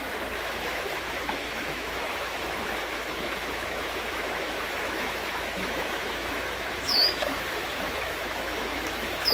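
Shallow creek water running steadily over a riffle, with three short high bird chirps, each falling in pitch: one at the start, one about seven seconds in, and one near the end.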